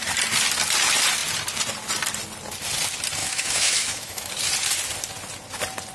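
Leafy branches rustling and twigs crackling and snapping as a cut sapling is dragged through dense brush, in uneven surges with many sharp crackles.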